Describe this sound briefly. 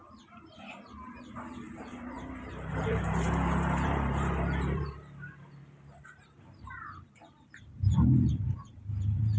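Many short chirping, clucking animal calls.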